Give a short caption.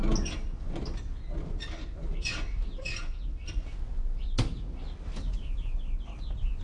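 Small birds chirping.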